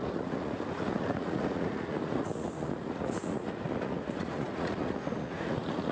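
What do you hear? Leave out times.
Class 108 diesel multiple unit running along the line, heard from an open carriage window: a steady rush of wheel and track noise.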